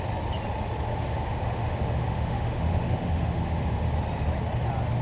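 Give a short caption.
Honda Gold Wing motorcycles running at low speed in the distance.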